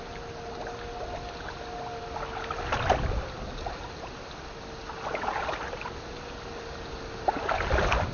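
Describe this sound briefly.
Steady, slightly wavering whine of a battery fish-shocker's inverter.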